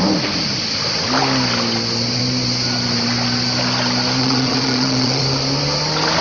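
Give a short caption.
Two-stroke engine of a Yamaha SuperJet stand-up jet ski heard from a distance, its pitch rising and falling as the rider turns and spins, with brief splashes of spray, over a steady high hiss.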